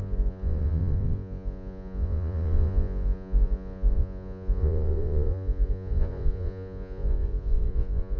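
Off-road 4x4's engine running at low revs with a steady low rumble as the vehicle creeps downhill, swelling briefly about halfway through, with a light knock a second or so later.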